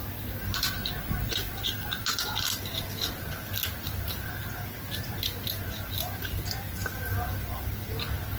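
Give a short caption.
European hedgehog chewing dry cat kibble: faint, irregular crunches.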